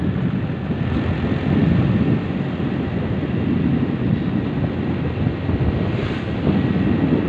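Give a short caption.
A motorcycle riding steadily along a road, its engine and tyre noise under heavy wind rush on the microphone, with a thin steady whine.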